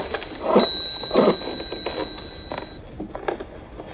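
A small bell struck three times in quick succession, the second and third strokes close together, its high ringing note fading away over a second or two.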